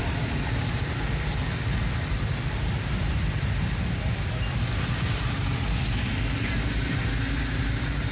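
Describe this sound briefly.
Tuk-tuk's motorcycle engine running steadily, heard from the passenger seat, with passing traffic on a wet road.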